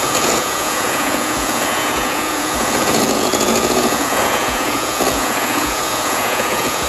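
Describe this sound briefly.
Electric hand mixer running steadily, its metal beaters whirring through a batter of eggs, sugar and oil in a stainless steel bowl.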